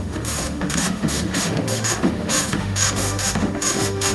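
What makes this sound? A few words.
ratchet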